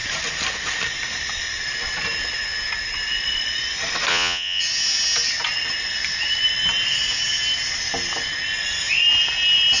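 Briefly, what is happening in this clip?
Steady high drone of forest insects with short repeated chirps, broken by a few sharp knocks from bamboo poles being handled.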